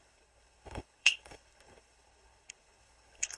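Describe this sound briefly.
A bicycle-engine kit's clutch lever and lock button being worked by hand: a few sharp, separate clicks.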